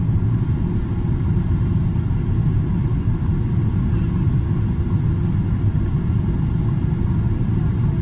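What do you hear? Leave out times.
Steady cabin noise inside a Boeing 777-300 airliner on approach: a constant low rumble of engines and airflow, with a faint steady whine above it.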